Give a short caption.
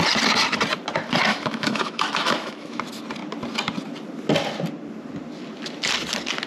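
Crinkling and tearing of card-box packaging.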